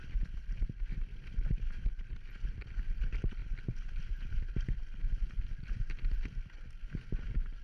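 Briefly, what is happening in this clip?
Downhill mountain bike running fast over a rough, muddy trail, heard from a handlebar-mounted camera: a steady rush of noise with frequent irregular knocks and rattles as the bike hits bumps.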